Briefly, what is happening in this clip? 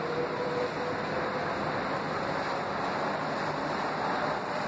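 CAF NE-92 metro train in an underground station.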